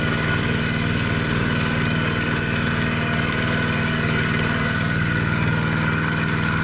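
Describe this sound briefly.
Kubota walking tractor's single-cylinder diesel engine running steadily at an even speed while the tractor pulls a loaded rice trailer through mud.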